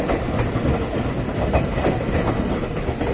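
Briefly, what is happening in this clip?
Red Meitetsu electric train running past through the level crossing, its wheels clacking in quick succession over the rail joints, while the crossing's warning signal rings steadily.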